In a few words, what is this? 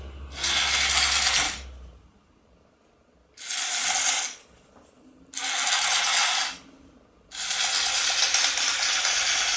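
toy motor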